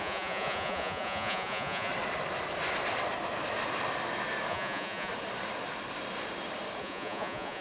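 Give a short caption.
Jet airliner engines.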